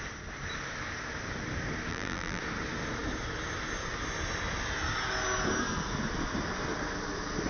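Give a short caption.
Twin electric motors and propellers of a Durafly Cessna 310 RC model plane whining in flight.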